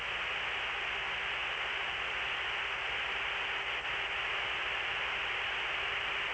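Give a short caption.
Steady radio static hiss on a cockpit recording.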